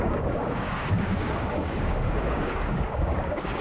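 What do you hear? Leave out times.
Steady wash of open sea water with wind noise.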